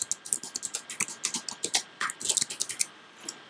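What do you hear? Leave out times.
Typing on a computer keyboard.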